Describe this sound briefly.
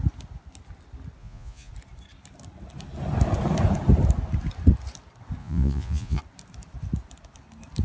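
Wind rumbling on the microphone, with scattered sharp clicks and knocks as split firewood boards are stacked log-cabin style onto a small burning wood fire.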